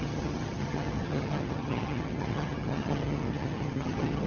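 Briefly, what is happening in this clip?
Hankyu electric commuter train pulling out of the station close by, its wheels rumbling steadily on the rails.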